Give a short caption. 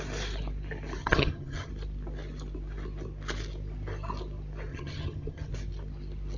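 A person chewing and crunching food close to the microphone: chow mein noodles, fried chicken drumsticks and a green chilli. It goes as a run of irregular sharp crunches and bites over continuous chewing.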